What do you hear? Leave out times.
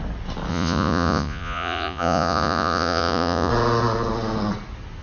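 Small white chihuahua growling: two long, steady growls.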